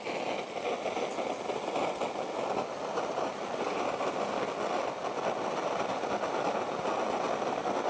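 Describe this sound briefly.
Copper coil alcohol jet stove burning steadily under an uncovered pot of water at a rolling boil, a continuous rushing noise. It is still running strongly just after the water has come to the boil.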